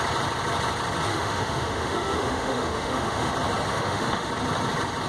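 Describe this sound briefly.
Steady mechanical drone like an idling engine, even in level throughout.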